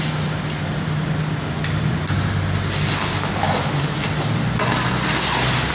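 Clear plastic stretch wrap crinkling and crackling as it is pulled and peeled off a pallet of cardboard boxes by hand, with a few sharp clicks among the rustling.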